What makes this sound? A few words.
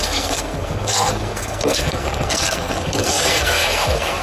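stirring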